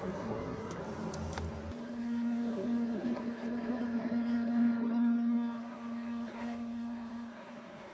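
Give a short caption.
Loud, sustained trumpet-like drone of several tones at once, heard outdoors among apartment blocks.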